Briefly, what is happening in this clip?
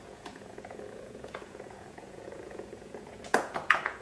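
Hexbug Nano vibrating toy bug buzzing steadily as it runs across a hardwood floor.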